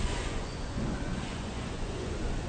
The sound of a motorbike in the background.
Kerkira, Greece, 16 April 2019